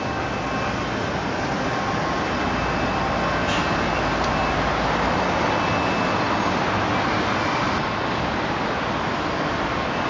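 Steady outdoor rumble and hiss, with one sharp click about three and a half seconds in.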